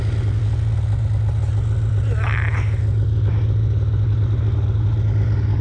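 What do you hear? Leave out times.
Polaris snowmobile engine running at a steady, unchanging pitch.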